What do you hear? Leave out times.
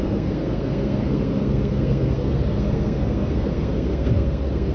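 A steady low rumble with a low mechanical hum that fades in and out, and a single knock late on.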